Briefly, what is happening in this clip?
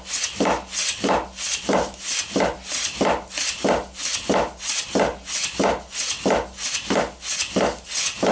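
Soba-kiri knife cutting folded buckwheat noodle dough on a wooden board against a komaita guide board.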